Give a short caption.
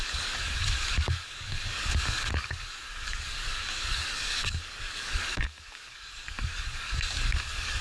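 Rushing whitewater with a heavy low rumble and repeated sharp knocks.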